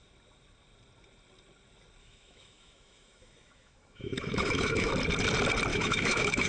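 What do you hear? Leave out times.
A scuba diver's exhaled breath bubbling out of the regulator right beside the mask-mounted camera, heard underwater.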